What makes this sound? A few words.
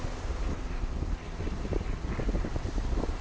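ocean waves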